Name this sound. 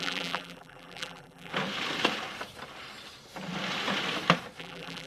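camera cable reel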